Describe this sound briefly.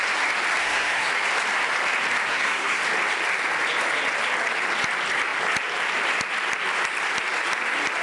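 Large audience applauding: dense, steady clapping from many hands.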